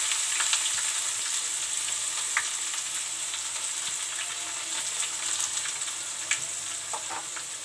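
Freshly added chopped onion sizzling in hot mustard oil in a kadhai. The hiss fades slowly as the onion cools the oil, and a few sharp crackles of spattering oil stand out.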